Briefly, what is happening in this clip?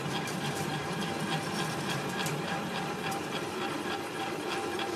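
Metal lathe running while a twist drill in the tailstock bores into a spinning metal disc, a long spiral chip curling off the bit. Steady machine running with a fast, even ticking over it.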